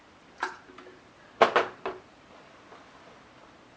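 A woman's short breathy gasps, reacting to cold water just poured over her face: one gasp, then a quick cluster of three about a second later.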